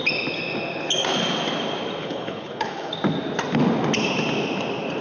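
Badminton rally: court shoes squeaking on the sports-hall floor several times, with sharp clicks of rackets striking the shuttlecock, over a steady background murmur of the hall.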